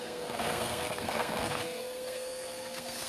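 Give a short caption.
Bagless upright vacuum cleaner running with its crevice tool, the motor holding one steady whine throughout. Over it come repeated louder bursts of noise as glitter, sequins and beads are sucked up the tool.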